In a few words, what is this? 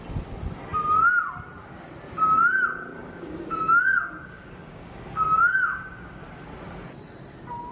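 whistle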